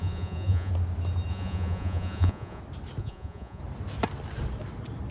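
A vehicle engine running with a low steady hum and repeated short high beeps, which cut off abruptly about halfway through. About four seconds in, a racket strikes a tennis ball on a serve with a single sharp pop.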